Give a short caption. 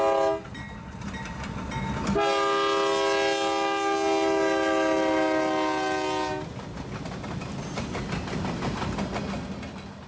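Freight cars rolling past, steel wheels rumbling and clicking over the rail joints.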